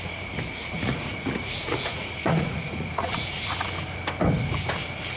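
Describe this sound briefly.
Sound-designed night-forest soundtrack.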